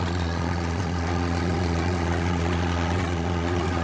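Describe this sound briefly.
International Harvester Super W6 tractor's four-cylinder engine running steadily at an even speed while driving, heard up close from the operator's seat.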